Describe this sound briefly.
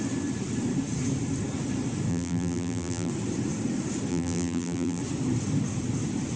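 A long Belgian SNCB double-deck passenger train rolling past along the platform: a steady rumble of wheels and running gear that slowly grows louder, with a thin high whine that comes and goes over the first two-thirds.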